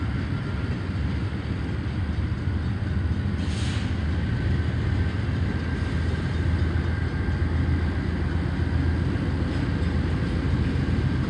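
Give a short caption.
Canadian National diesel freight locomotives approaching, their low engine rumble growing steadily louder.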